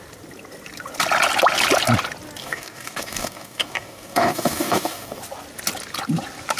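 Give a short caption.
Hands groping through wet paddy mud and water: irregular squelching and sloshing with scattered sharp clicks.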